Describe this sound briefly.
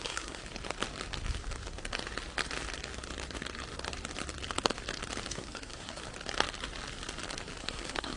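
Steady rain falling, with many separate drops ticking close by and a low rumble underneath.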